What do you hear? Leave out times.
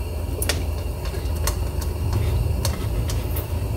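Potato chunks being taken by hand from a ceramic bowl and dropped into a large pot of simmering broth.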